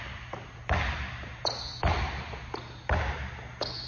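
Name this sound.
basketball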